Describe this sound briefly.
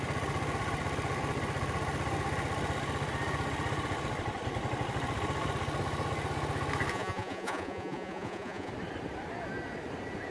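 An engine running steadily at idle.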